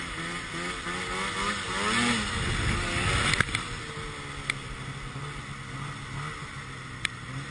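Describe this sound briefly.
2012 Arctic Cat XF 800 snowmobile's two-stroke twin, fitted with a Sno Stuff high-performance silencer, revving up and down as the throttle is worked.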